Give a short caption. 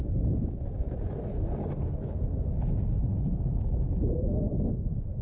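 Heavy wind buffeting on the microphone, a loud rough rumble, with a few knocks scattered through it.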